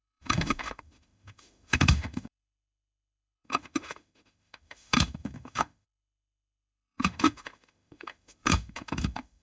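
A water boiler's plastic lid being flipped open and snapped shut over and over: six short bursts of two or three sharp clicks each, about one and a half seconds apart.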